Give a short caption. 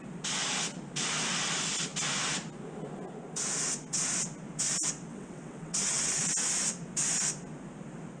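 Gravity-feed compressed-air spray gun spraying Cerakote in repeated short trigger pulls.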